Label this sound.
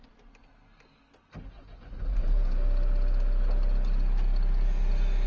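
skid steer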